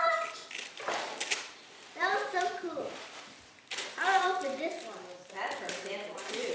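Young children making short high-pitched wordless calls and squeals several times, with wrapping paper rustling and tearing between them as presents are unwrapped.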